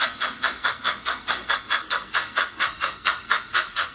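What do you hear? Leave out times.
Soundtraxx Tsunami 2 sound decoder in an HO scale Norfolk and Western 2-8-0 Consolidation model, playing steam exhaust chuffs through its small onboard speaker as the locomotive pulls its train.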